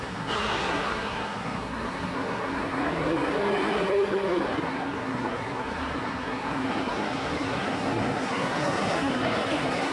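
Busy city traffic noise, with one vehicle's engine or motor rising in pitch over a few seconds, dropping back, then holding a steady note.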